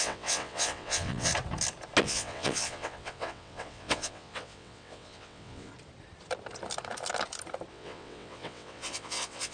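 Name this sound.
socket ratchet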